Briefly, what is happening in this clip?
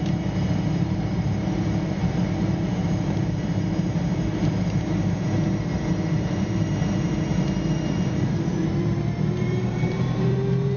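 Rolls-Royce Tay turbofan on the rear fuselage of a Fokker 70, heard from inside the cabin beside it. It runs at a steady low power with a drone and a steady whine.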